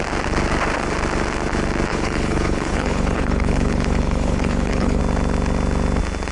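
Old film soundtrack noise: a steady low hum under a faint thin whine, with scattered crackles and pops throughout. The hum changes abruptly about halfway through and again near the end.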